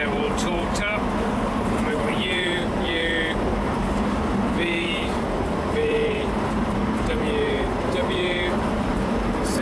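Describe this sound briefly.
Steady running machinery: a loud, unchanging drone with a constant low hum.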